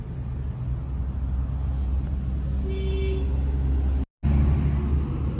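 Steady wind and road rumble from riding a Hero Xpulse 200 4V motorcycle, with a short horn toot a little past two and a half seconds in. The sound drops out briefly about four seconds in, then the same rumble carries on.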